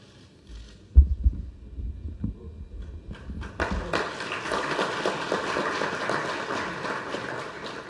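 Audience applauding, starting about three and a half seconds in and fading near the end. Before it, a few low thumps, the loudest about a second in.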